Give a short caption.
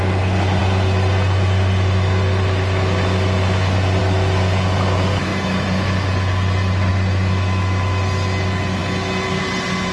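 Bobcat MT100 mini track loader's diesel engine running steadily under load while it carries and lifts a large concrete slab. Late on, a few knocks and scrapes as the slab is tipped into a dump truck bed.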